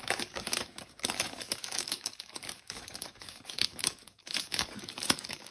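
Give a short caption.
Clear plastic sleeve crinkling and rustling as it is handled and a stack of A4 photo prints is slid out of it.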